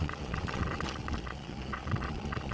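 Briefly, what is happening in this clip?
Mountain bike descending a dry dirt trail: a steady rumble of knobby tyres rolling on loose dirt and gravel, with frequent clicks and knocks as the bike rattles over bumps.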